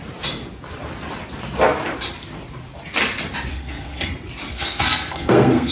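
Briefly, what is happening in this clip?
Young beef cattle in a barn: a series of scattered short animal and stall sounds.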